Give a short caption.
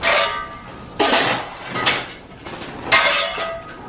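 Hand-stoking a coal-fired steam boiler.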